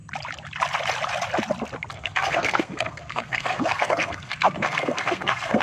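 Muddy puddle water splashing and sloshing as a hand scrubs a plastic toy back and forth in it: quick, continuous splashing that starts about half a second in.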